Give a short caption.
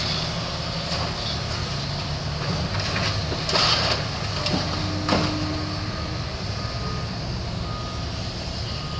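Long-reach demolition excavator's diesel engine running steadily while its jaws tear into a concrete tower.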